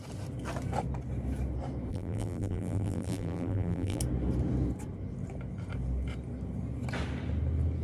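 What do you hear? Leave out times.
Scattered clicks, rustles and light scraping of thick insulated copper cables being handled and pushed through the core window of a microwave oven transformer, over a steady low hum.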